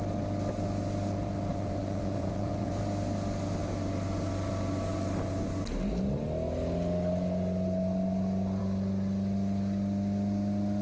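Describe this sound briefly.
Motorboat engine running steadily at speed while towing a rider, with water churning in the wake.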